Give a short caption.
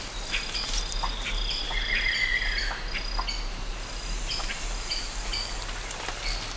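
Tropical rainforest ambience: insects buzzing steadily at a high pitch, with scattered bird chirps and calls.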